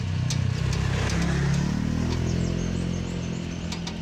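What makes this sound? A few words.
vehicle engine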